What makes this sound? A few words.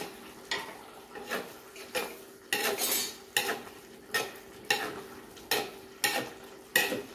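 skimmer on pot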